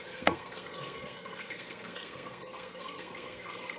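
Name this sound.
aquarium water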